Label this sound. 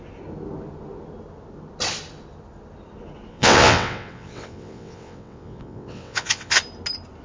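rifle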